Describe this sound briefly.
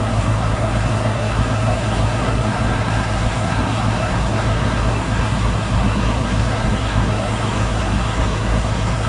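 Diesel engine of a Zoomlion 70-metre truck-mounted concrete pump running steadily, powering the hydraulics that unfold the boom.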